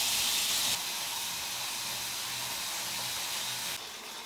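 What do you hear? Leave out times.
Tap water pouring from a wall-mounted spout into a freestanding bathtub as it fills.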